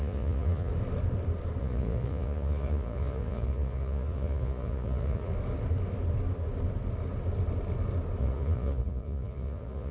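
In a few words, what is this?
wind noise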